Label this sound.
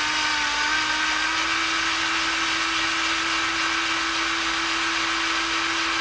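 power screwdriver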